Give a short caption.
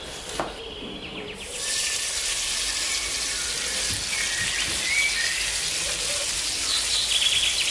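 Seasoned chicken thighs frying in oil in a non-stick pan.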